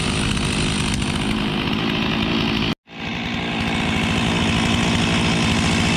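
Brand-new Stihl MS 362 two-stroke chainsaw running steadily on its first start, its carburettor not yet adjusted. The sound drops out for an instant about two and a half seconds in, then the saw is running again.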